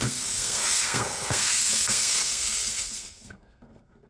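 A loud, steady hiss with a few faint clicks in it, dying away about three and a half seconds in.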